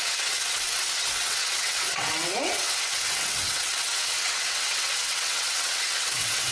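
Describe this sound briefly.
Artichoke pieces sizzling steadily in a frying pan on the stove, with a few sharp clicks of a utensil or glass against the pan.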